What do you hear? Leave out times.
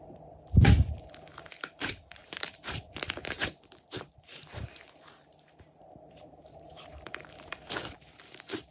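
Hands squishing, stretching and pressing glossy slime, making irregular wet squelches and crackling pops of trapped air.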